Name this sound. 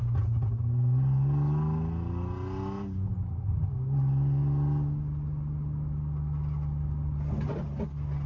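car engine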